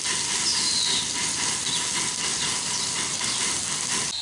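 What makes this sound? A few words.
steam locomotive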